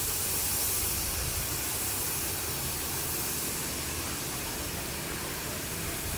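Wind buffeting the microphone outdoors: a steady, unevenly fluttering low rumble under an even hiss.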